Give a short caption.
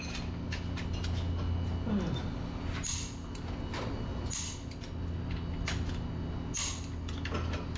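Hand torque wrench clicking as bolts in an engine block are tightened.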